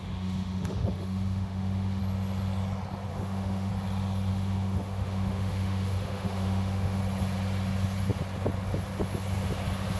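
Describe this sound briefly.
Large four-wheel-drive tractor's diesel engine working steadily under load as it tows a heavy disc chain harrow through stubble. It is a low, even drone that grows louder as the rig approaches.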